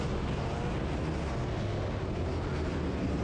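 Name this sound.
motorcycle engine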